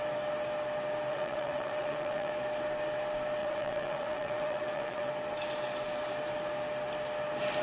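Steady whir of a countertop convection air grill's fan, with a constant hum tone running through it. Over the last couple of seconds a higher sizzle of fish patties frying in hot oil joins in.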